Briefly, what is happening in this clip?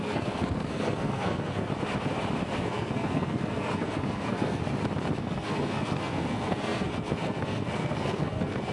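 Triumph Tiger 1200's three-cylinder engine running steadily at highway cruising speed, under a constant rush of wind noise on the microphone.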